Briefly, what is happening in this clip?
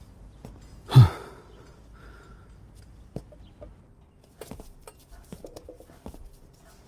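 Scattered clinks and knocks of cups, a spoon and a steel tray as coffee is made and served.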